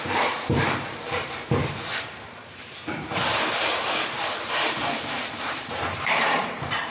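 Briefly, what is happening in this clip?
Plastering float rubbed in circles over fresh fine finishing plaster on a wall, a scratchy rubbing hiss in long strokes broken by a few short pauses.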